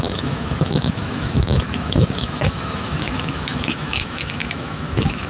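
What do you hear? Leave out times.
Fingers poking and pressing thick slime with makeup mixed in, giving irregular small sticky clicks and pops.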